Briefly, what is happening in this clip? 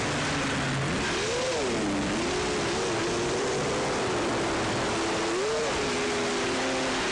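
FPV quadcopter's four Racerstar BR2507S brushless motors spinning HQ 7x4x3 three-blade props, heard close on the onboard camera.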